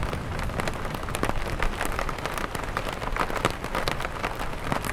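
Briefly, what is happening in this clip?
Light rain falling on an umbrella overhead: a dense, steady spatter of small drop taps.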